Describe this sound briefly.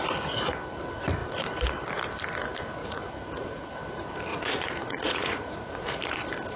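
Cardboard toy box being opened and its clear plastic packaging bags crinkling and rustling as the parts are taken out, in an uneven run of sharp rustles and clicks.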